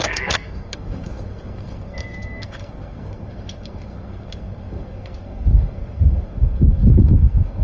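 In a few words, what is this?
plastic bottles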